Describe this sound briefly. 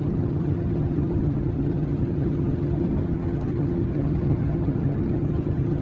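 Steady low rumble of tyre and wind noise inside a pickup truck's cab at highway speed.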